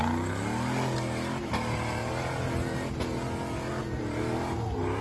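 Engine of a lifted off-road 4x4 revving hard under load as it climbs a muddy slope. The pitch rises sharply at the start, then wavers up and down as the driver works the throttle, with two short knocks partway through.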